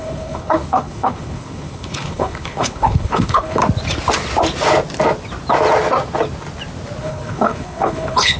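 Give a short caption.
Mother hen clucking to her chicks in short, irregular runs of clucks, with a few high chick peeps now and then.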